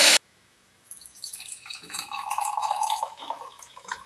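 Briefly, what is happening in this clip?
Water poured into a personal blender cup, two short knocks.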